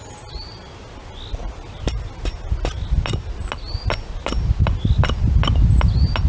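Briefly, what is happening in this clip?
Small carving axe chopping a wooden spoon blank held on a tree stump.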